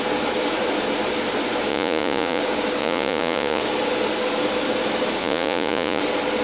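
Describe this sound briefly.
Pulsed TIG welding arc from a PrimeWeld TIG225X on a steel fillet joint: a steady hiss and hum with a fast, even pulsing as filler rod is laid into the puddle in spots.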